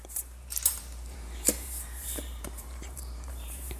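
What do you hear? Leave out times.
Light clicks and taps of a metal spoon against a cardboard salt canister as salt is scooped out, a few separate clicks over a steady low hum.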